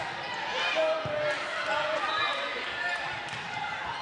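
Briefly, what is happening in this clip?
Volleyball play in a gymnasium: the ball being struck and bouncing, the hits echoing around the large hall, with players calling and people talking throughout.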